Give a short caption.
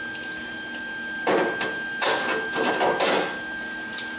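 Welder laying short tack welds on the thin steel door skin of an MGB door.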